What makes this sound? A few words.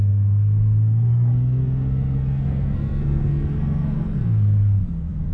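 diesel engine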